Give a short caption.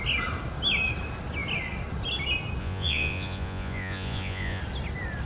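Songbirds singing in a spring forest.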